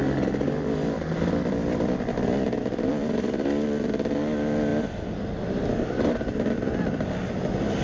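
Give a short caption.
Motocross bike engine heard from the rider's helmet camera, revving up and dropping back again and again as it works through the gears around the dirt track.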